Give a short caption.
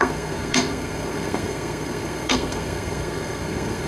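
Clicks of the Elecraft KPA1500 amplifier's front-panel push buttons being pressed, about seven sharp clicks at irregular intervals while stepping into the amplifier's setup menu.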